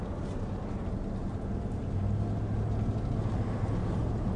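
Car engine and road noise heard from inside the cabin while driving: a steady low hum that grows louder about one and a half seconds in.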